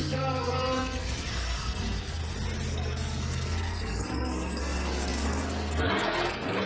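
Monster truck engine running hard, revving up and down in pitch, then dropping away about five and a half seconds in.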